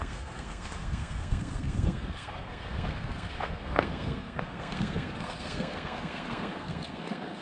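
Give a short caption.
M2S All Terrain R750 electric fat-tire bike riding over a thin layer of cold snow: tires crunching and bumping along the trail.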